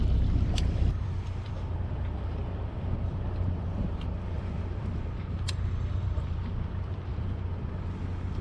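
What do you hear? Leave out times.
Steady low hum of a fishing boat's engine under a haze of wind and water noise.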